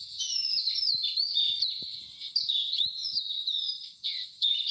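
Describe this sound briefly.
Small birds chirping and singing continuously in quick, overlapping calls.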